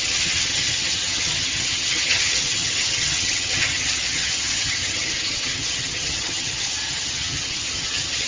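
Steady, even hiss with a low rumble beneath it.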